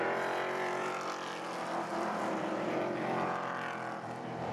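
Pro Truck race engines running, with a truck driving along the track; the engine note is loudest about the first second and swells again about three seconds in.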